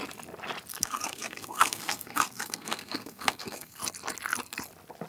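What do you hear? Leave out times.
Biting and chewing the crisp roasted skin of a schweinshaxe (German pork hock): a dense run of sharp crunches and crackles.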